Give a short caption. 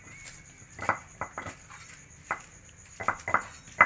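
Stone pestle knocking and grinding in a stone mortar, crushing garlic and chillies into a spice paste.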